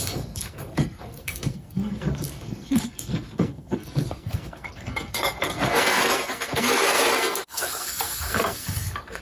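Close-up eating sounds of boiled shellfish: chewing and sucking at the meat, with many small clicks and cracks as crab and shrimp shells are pulled apart by hand. A louder rushing noise lasting about a second and a half comes about five and a half seconds in.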